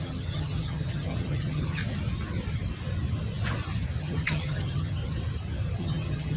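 Steady high-pitched insect drone over a low background rumble, with a few brief chirps about one and a half, three and a half and four seconds in.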